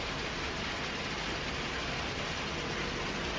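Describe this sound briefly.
Steady, even hiss of outdoor background noise, with no distinct event standing out.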